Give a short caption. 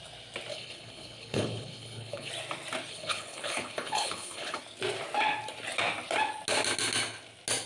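A plastic spatula stirring thick chicken curry in an aluminium pressure cooker, scraping and tapping against the pot over a faint sizzle.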